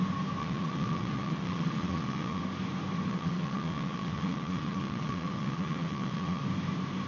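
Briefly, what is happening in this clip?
Steady background hum and hiss, with a faint high whine held at one pitch throughout.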